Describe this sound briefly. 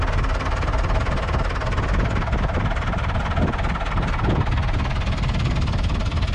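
David Brown 996 3.6-litre four-cylinder diesel tractor engine idling steadily with a diesel knock.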